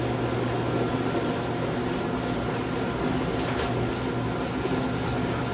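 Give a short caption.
Electric garage door running.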